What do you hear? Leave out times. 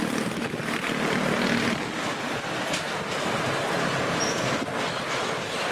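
Motor traffic passing on a city street.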